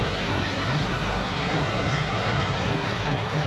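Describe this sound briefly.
Tractor engine running steadily, loud and close, starting abruptly.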